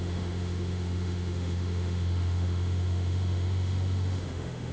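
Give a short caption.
Motorbike engine running steadily while riding, its low note shifting up and down several times as the throttle changes, over a steady rush of wind and road noise.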